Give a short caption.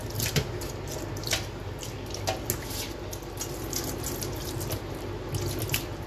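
Thin stream of tap water running from a kitchen faucet into a stainless steel sink, a steady splashing with scattered sharp drip-like ticks.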